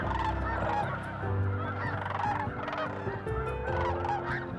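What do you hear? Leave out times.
A large flock of snow geese calling at once: a dense, unbroken chorus of overlapping honks.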